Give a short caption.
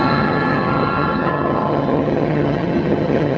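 Diesel freight locomotive's air horn sounding four blasts at a grade crossing, the last one shorter, over the steady rumble of the train rolling by. After the locomotives pass, the rumble and wheel clatter of the freight cars go on.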